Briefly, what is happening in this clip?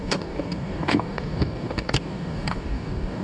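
Thin wooden jigsaw pieces clicking and tapping on a table and against each other as they are handled and fitted. The clicks are irregular and come in small clusters, over a faint steady hiss.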